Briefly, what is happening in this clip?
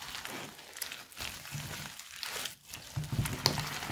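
Hands kneading and mixing slime, clay and foam beads in a glass bowl: a dense, continuous crackling and crunching with soft squelches and thuds.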